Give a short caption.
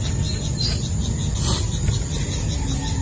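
Steady, rhythmic high-pitched chirring of crickets, with a couple of light knocks from handling at the scooter's oil drain plug.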